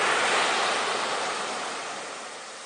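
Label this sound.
floodwater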